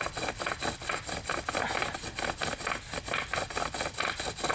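Bow drill worked at a steady pace: the wooden spindle rasps and squeaks in the hearth board and scallop-shell bearing block with each stroke of the wool-corded bow, about four strokes a second. It is a friction-fire attempt that has not yet made an ember.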